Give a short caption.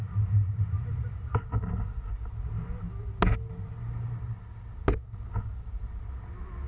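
Wind buffeting the microphone of a camera carried aloft under a parasail: a low steady rumble.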